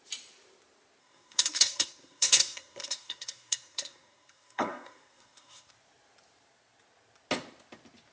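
Handbags being moved about on the glass shelves of a display cabinet: a quick run of clicks and taps about a second in, then two separate knocks.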